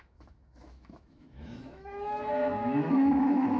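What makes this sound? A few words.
cow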